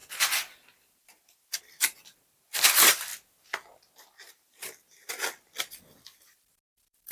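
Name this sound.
dry leaves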